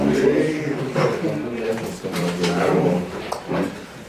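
Men talking in a meeting room; the speech is loud but not clearly worded.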